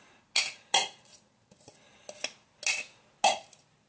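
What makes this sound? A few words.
glass bowl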